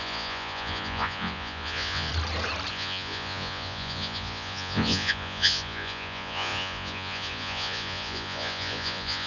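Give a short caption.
Water sloshing and splashing against a boat's side as a large wels catfish thrashes at the surface while being landed by hand, with a few knocks on the hull.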